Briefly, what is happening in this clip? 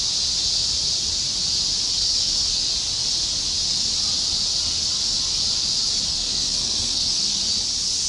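Dense, continuous chorus of cicadas: a steady, high shrill hiss with no breaks, shifting in character a few times.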